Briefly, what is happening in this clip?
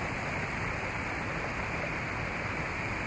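Rushing river water.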